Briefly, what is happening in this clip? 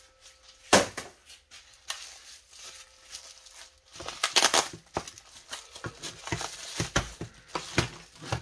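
Bubble wrap being handled and pulled off a wrapped tool.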